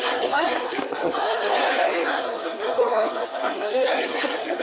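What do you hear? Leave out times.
Continuous overlapping chatter of many voices, the players and onlookers around a football pitch talking and calling out at once.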